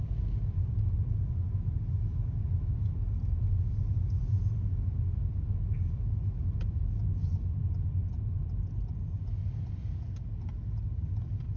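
A car in motion heard from inside the cabin: a steady low rumble of road and engine noise, with a faint click about six and a half seconds in.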